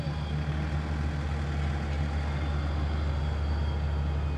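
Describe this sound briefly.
Saab 340B turboprop winding down after engine shutdown.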